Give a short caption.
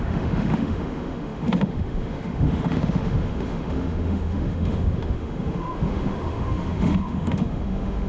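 Street traffic noise heard from a moving bicycle: passing cars and a low, fluctuating rumble of wind buffeting the chest-mounted GoPro microphone, with occasional sharp clicks and knocks.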